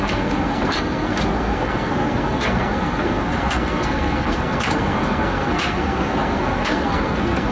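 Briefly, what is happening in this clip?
Candy GCC 590NB condenser tumble dryer running: a steady hum from motor, fan and turning drum, with irregular sharp clicks and knocks throughout. It is running very hot with its lint filter removed and lint clogging the inside.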